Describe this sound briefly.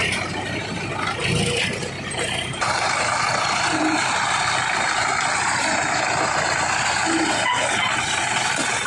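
Diesel tractor engine running as it works through mud.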